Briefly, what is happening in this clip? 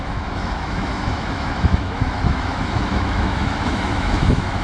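SNCF X 73500 diesel railcars (TER) running past close by on the adjacent track: engine and wheel-on-rail noise that builds steadily as the train approaches and passes.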